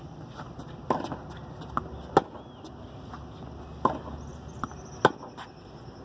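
Tennis rally on a hard court: a tennis ball struck back and forth by rackets and bouncing on the court, heard as a series of sharp pops about a second apart, the two loudest near the middle and near the end.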